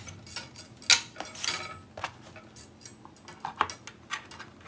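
Scattered metallic clicks and clinks of a coax connector being handled and fitted to an SO-239 socket on a loop antenna's matchbox, the sharpest click about a second in.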